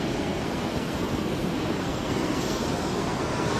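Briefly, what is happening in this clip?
River water pouring over a low-head dam and churning in the whitewater below, a steady rushing noise.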